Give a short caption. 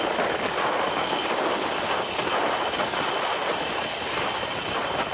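Motorcycle riding noise: a steady mix of engine and road noise at cruising speed, with a thin steady high tone on top.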